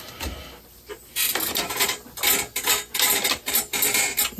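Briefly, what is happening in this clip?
Hand tools working on a Husqvarna 572 XP chainsaw's bar and chain: scattered metal clicks and clinks.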